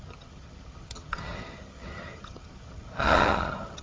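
A woman's sigh, one soft breathy exhale about three seconds in, with a fainter breath a little before it; otherwise near silence with a couple of faint clicks.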